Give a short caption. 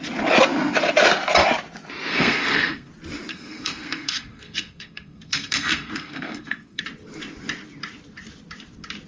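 Metal tools and parts clinking and knocking in irregular handling, with scattered sharp clicks and a few short scraping rustles.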